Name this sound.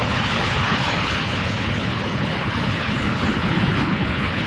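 jet airliner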